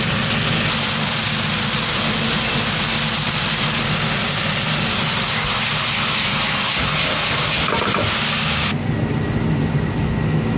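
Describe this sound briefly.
Tomatoes, onions and sausage slices sizzling as they fry in a pan.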